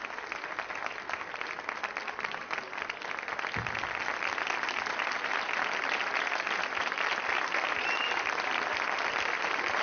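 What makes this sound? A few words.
audience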